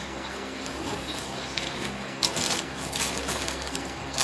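Plastic packaging and paper rustling and crinkling as they are handled, in a few short bursts with the loudest near the end, over a faint steady low hum.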